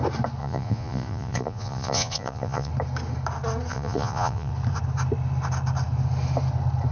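Scattered light clicks and taps of handling against the wooden top bars of a beehive, over a steady low hum.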